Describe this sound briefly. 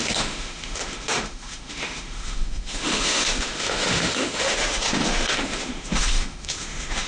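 Footsteps crunching and scuffing over debris, in irregular bursts with the odd sharp click.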